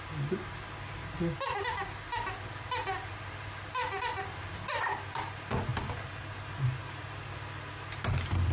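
Rubber squeaky dog toy squeezed by hand, giving a quick run of short, high squeaks. A thump follows near the end.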